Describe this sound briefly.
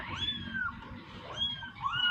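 Kittens mewing over and over.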